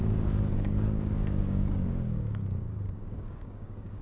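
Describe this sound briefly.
Yamaha R15M's single-cylinder engine through a loud Akrapovic aftermarket exhaust, heard from the rider's seat while riding.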